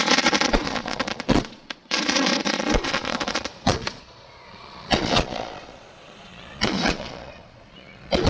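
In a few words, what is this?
fireworks cake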